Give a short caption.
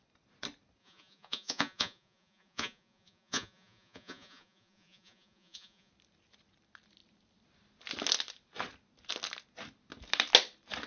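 Cloudy jelly slime worked by hand, poked, stretched and squeezed: scattered sharp pops and clicks.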